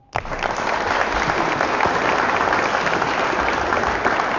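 Audience applauding: many people clapping at once. It starts suddenly a moment in and holds steady.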